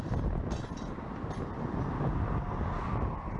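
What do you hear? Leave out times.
Metra commuter train of bilevel gallery cars rolling past with a steady low rumble.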